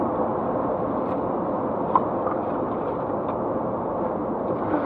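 Steady cabin noise of a car cruising at highway speed, about 80 mph, heard through a dashcam's microphone: an even tyre and wind noise with a faint drone. A single short click about one and a half seconds in.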